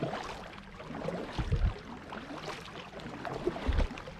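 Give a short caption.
Kayak paddling.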